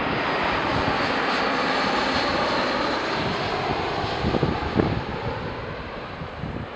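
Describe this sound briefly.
Jet engine noise of an Airbus A321-231 on final approach.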